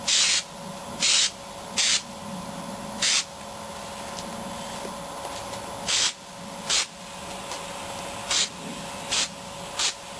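Aerosol spray can of undercoating hissing in about ten short bursts, each half a second or less, with a pause of a few seconds midway.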